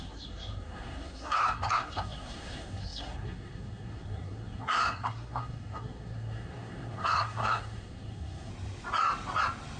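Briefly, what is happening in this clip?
Chickens clucking.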